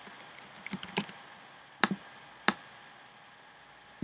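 Typing on a computer keyboard: scattered light keystrokes with a quick run about a second in, then two louder single clicks about two seconds in and just over half a second later.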